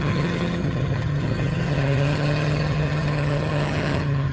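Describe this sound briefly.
Engine revving hard under load as a mud-stuck farm truck is towed out, its wheels churning in deep mud.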